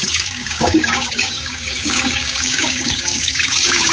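Tap water pouring and splashing onto a raw whole chicken as hands rub it clean in a stone sink.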